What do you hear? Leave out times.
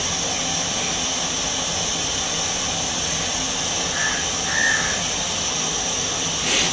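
A steady hiss.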